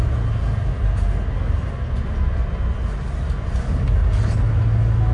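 Scania N94UD OmniDekka double-decker bus's diesel engine running as the bus moves slowly, heard inside the upper deck as a steady low rumble and hum. It eases off in the middle and builds again about three and a half seconds in.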